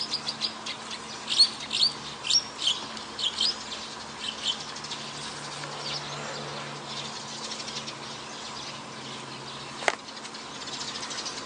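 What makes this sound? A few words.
bird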